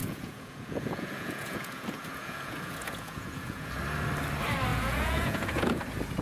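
Engine of a five-door Lada 4x4 Urban (Niva) running as the car crawls over a rough, stony slope, with scattered crunches and clicks from the tyres on stones and wind on the microphone. The engine note wavers up and down a little after the middle, where it is loudest.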